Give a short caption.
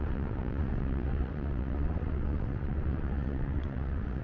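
Steady low outdoor city rumble, with no single event standing out.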